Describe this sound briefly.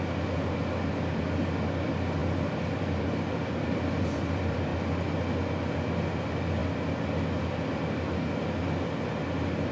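Steady mechanical room noise, a low hum and hiss with a faint constant high whine, and a few faint ticks.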